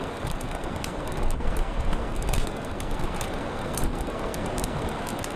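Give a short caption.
Wood fire crackling with frequent sharp pops over a steady rushing hiss.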